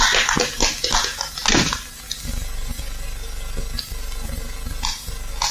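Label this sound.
footsteps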